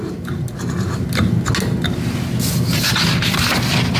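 Sheets of paper being handled and turned over, rustling with several sharp clicks and scrapes, over a steady low electrical hum.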